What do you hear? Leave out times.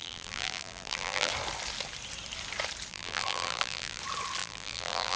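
Hands mixing raw chicken pieces in a thick, wet masala coating of yogurt, gram flour, rice flour and egg, squishing in several irregular spells.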